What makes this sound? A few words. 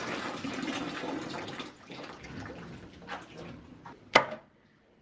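water splashing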